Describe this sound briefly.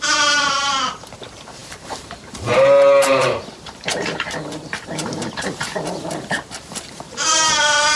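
Zwartbles lambs bleating, about eight separate bleats spread out with pauses between, some noticeably lower-pitched than others.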